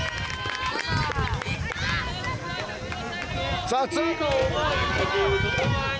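Many young players' voices shouting and calling out over one another across a baseball field, with a sharp knock about four seconds in.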